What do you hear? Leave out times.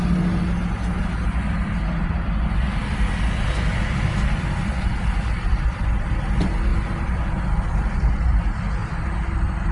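Road traffic: cars and a tractor-trailer hauling a shipping container moving along a multi-lane road, a steady rumble of engines and tyres.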